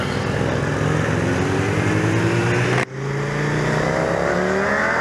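Sport motorcycle engine accelerating, its pitch climbing steadily as it revs up, over a rush of wind noise. About three seconds in the sound breaks off for an instant and comes back with another rising rev.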